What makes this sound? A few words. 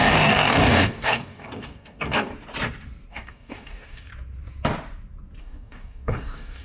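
impact driver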